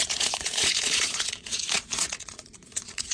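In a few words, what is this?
card pack wrapper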